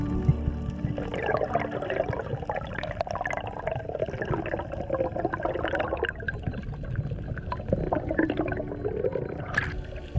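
Water gurgling and bubbling, picked up underwater during a spearfishing dive, a dense irregular bubbling that comes and goes in waves.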